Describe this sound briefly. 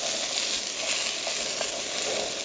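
Diced potatoes frying in hot oil in a Trangia camping-stove pan, a steady sizzle with faint small crackles.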